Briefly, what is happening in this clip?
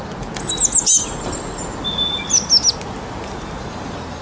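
A few short, high chirps from small birds over a light steady hiss.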